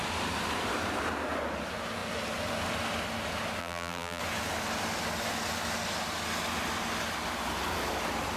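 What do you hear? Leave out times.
New Holland CX8090 combine harvester at work threshing maize with an eight-row Geringhoff corn header.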